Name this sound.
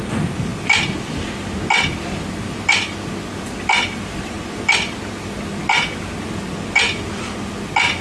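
ticking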